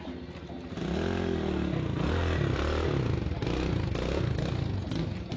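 Kawasaki KLX110 pit bike's small four-stroke single being revved while ridden. It gets louder about a second in, and its pitch rises and falls again and again with each blip of the throttle.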